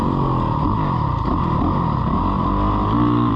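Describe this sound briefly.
Motocross bike engine, heard from on board, revving up and falling back over and over as the rider works the throttle and gears around the track.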